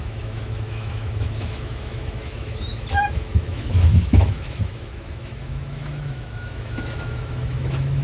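A steady low machine hum that rises slightly in pitch about two-thirds of the way through, with a few light knocks and clatters in the middle.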